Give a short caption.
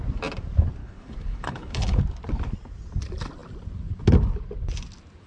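Boat motor running with a low hum.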